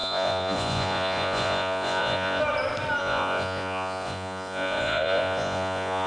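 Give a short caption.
A volleyball bounced on a wooden sports-hall floor by the server preparing to serve, with voices chattering around the hall.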